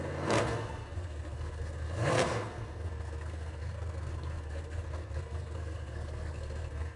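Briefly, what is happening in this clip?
Rebuilt 1973 Chevrolet 468 cubic-inch big-block V8 idling.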